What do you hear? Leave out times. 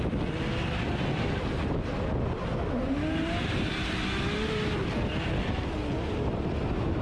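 Drift car's engine revving hard through a run, its pitch rising and falling again and again with the throttle, while the tyres squeal through the slides.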